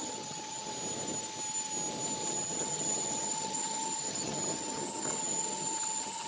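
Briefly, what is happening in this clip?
Small electric air pump inflating a packraft, running with a steady high whine over a rushing hiss.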